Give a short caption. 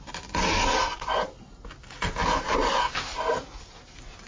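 Chef's knife slicing through an onion on a wooden cutting board: a series of short, crunchy cuts.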